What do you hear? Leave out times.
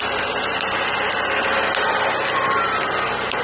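A rooster crowing, over a small wood fire of kindling and sticks crackling with a dozen or so sharp, separate pops and cracks.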